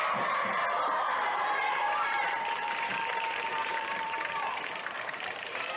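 A group of children cheering and shouting together, with one long held shout in the middle.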